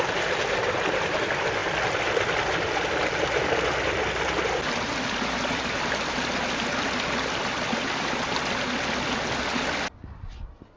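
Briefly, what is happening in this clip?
A small stream running and trickling as a steady rush of water.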